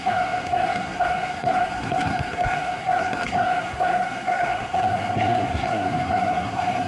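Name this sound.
level crossing alarm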